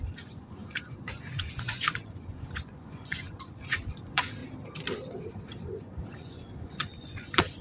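Footsteps on a wooden plank boardwalk, with irregular sharp clicks and knocks from the planks.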